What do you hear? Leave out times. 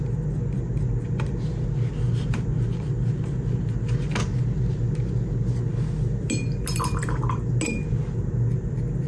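A paintbrush clicking and clinking against a plastic watercolour pan set and a glass water cup, over a steady low hum.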